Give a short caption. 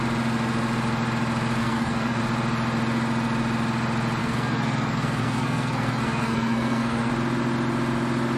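Mopar 440 big-block V8 running steadily while its new flat-tappet camshaft is run in, with small shifts in engine speed a few times.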